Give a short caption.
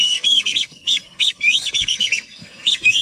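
Whistling ducks calling.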